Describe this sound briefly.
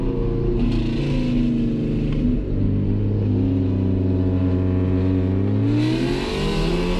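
Car engine heard from inside the cabin under hard acceleration. It holds a steady pitch.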